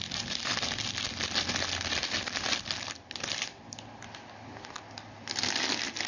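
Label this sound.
plastic bag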